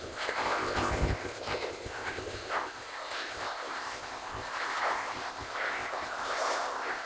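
Wind rushing over the microphone while riding downhill, mixed with the hiss of sliding over packed snow. The noise swells and fades.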